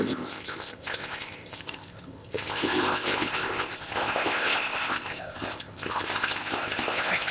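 Hands splashing and churning in shallow muddy water, a dense wet splashing that gets much louder about two seconds in.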